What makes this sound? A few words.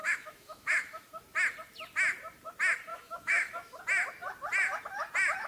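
hornbill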